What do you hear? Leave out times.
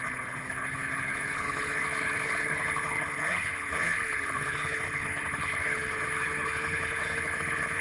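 Snowmobile engine running under way through deep powder, heard from on the sled: a steady engine note that dips briefly a few times.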